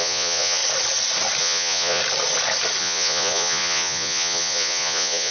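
Water running from a faucet into a partly filled sink, a steady rush with a few small clicks.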